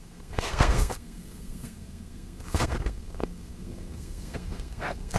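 A quiet room with a few brief rustles and soft knocks, about five in all, the loudest about half a second in.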